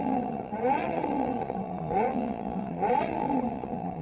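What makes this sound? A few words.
motorcycle engine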